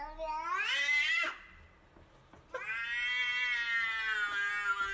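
A domestic cat meowing twice in a human-like way. The first call rises in pitch and breaks off about one and a half seconds in, sounding like "no". The second starts near three seconds in and is a long drawn-out call that slowly falls, sounding like "whyyy".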